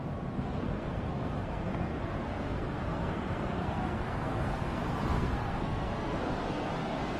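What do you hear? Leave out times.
Waterfall's rushing water, a steady, even noise.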